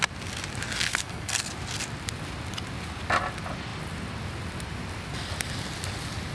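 Charcoal grill crackling under food on a wire mesh, with scattered sharp clicks and ticks as pieces are set down with chopsticks, and a slightly longer crackle about three and a half seconds in. A steady low rumble of wind on the microphone sits beneath it.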